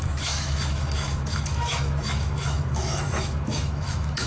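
Stainless steel spoon scraping and stirring crumbly jaggery powder around a nonstick frying pan, a run of short rasping strokes. A steady low hum runs underneath.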